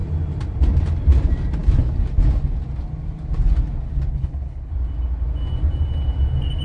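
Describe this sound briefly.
School bus's emergency-exit warning buzzer giving short high chirps on one fixed pitch, now and then.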